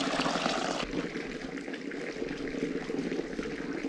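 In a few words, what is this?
running water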